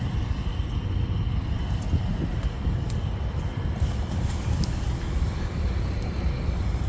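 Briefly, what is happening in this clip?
Steady low outdoor rumble and hiss with no distinct events.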